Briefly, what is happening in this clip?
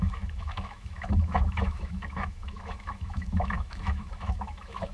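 A kayak being paddled across choppy water: water slapping and splashing irregularly against the hull and paddle, under a steady gusty rumble of wind on the microphone.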